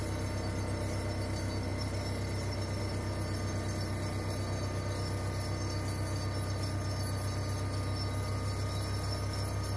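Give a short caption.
Hydraulic high-frequency vibratory pile driver running steadily at full speed, vibrating steel sheet piles into the ground: a strong steady low hum overlaid with several constant high whining tones.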